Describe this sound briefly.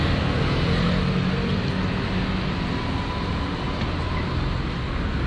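Steady street traffic noise of passing road vehicles.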